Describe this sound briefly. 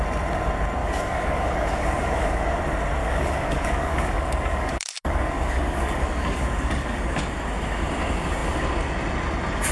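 Six diesel freight locomotives running as they approach and pass.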